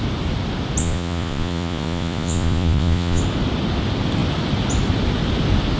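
A small bird repeats a short, high chirp about once a second over a steady low outdoor rumble.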